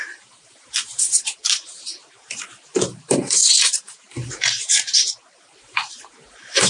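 Glue stick rubbed over paper and cut paper leaves handled and pressed onto the sheet: short scratchy rustles, with a few soft thumps as the hands press down.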